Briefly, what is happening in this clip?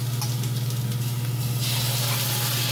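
Metal spoon clinking and scraping in a pot while a sauce is stirred.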